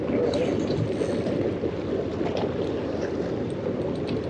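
Water sloshing steadily against a small boat's hull, with a few faint clicks from a spinning reel being cranked while a hooked fish is fought.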